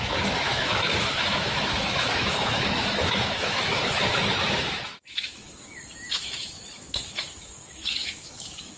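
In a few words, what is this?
ambience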